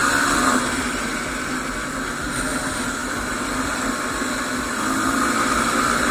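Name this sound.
motorcycle engine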